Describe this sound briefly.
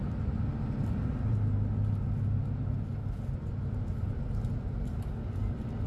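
Mercedes-Benz O500U city bus's OM936 inline-six diesel engine running, a steady low rumble heard from inside the cabin.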